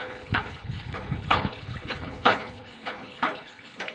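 Borewell hand pump being worked, its handle clanking with each stroke about once a second.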